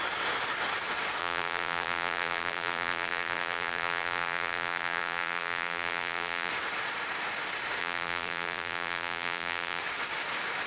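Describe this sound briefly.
Blackboxx Premio Vulkan Grün silver firework fountain burning with a steady hissing spray of sparks. It starts softer.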